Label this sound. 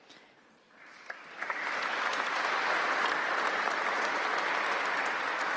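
audience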